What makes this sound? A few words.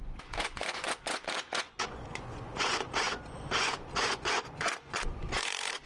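impact wrench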